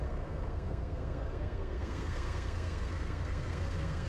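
Motorcycle riding, heard from the pillion seat: the engine runs under a steady low rumble of wind on the microphone, and the rushing hiss grows louder about two seconds in.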